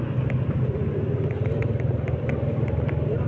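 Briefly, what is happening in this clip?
Small underbone motorcycle's engine running while it is ridden along, its pitch rising and falling with the throttle and road speed.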